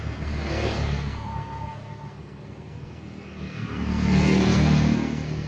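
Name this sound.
motor vehicle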